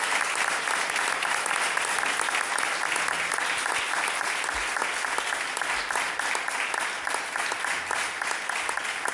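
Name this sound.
applause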